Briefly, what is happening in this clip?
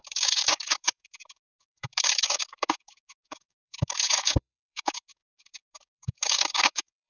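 Pokémon trading cards sliding against each other as they are moved one by one from the back of a hand-held stack to the front.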